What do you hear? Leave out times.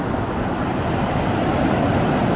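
Ocean surf breaking and washing up the beach in a steady rush.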